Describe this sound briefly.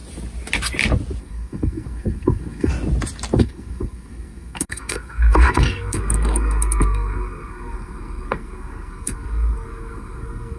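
Small clicks and taps of plastic model parts and tools being handled on a workbench, scattered and irregular.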